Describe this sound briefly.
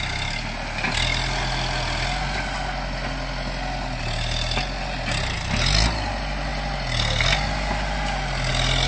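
Farm tractor's diesel engine working under load as its front blade pushes brush and leaf litter, the engine note rising and falling repeatedly with the load and throttle.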